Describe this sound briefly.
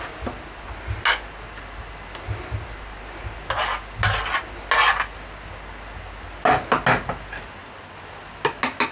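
A metal spoon knocking and scraping against a metal saucepan and a ceramic bowl as thick soup is spooned out, in scattered clinks and knocks with short pauses between them.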